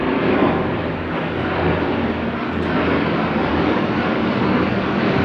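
Steady, loud engine-like rumble of noise from outside, with a low hum under it.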